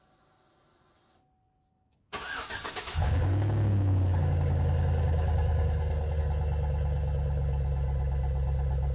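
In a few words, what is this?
truck engine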